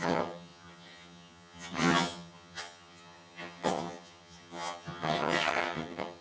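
Sheet-metal amplifier chassis being handled on a workbench: a run of irregular knocks, scrapes and rattles as the case is tilted and set down, with the longest clatter near the end.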